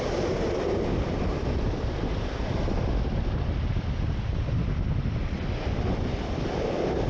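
Ocean surf breaking and washing up a sandy beach, with wind noise on the microphone.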